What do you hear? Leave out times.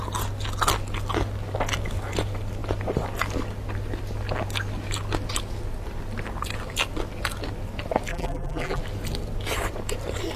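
Close-miked eating: biting into and chewing soft, sauce-glazed braised meat as it is torn apart by hand, a dense irregular run of wet clicks and smacks. A steady low hum lies underneath.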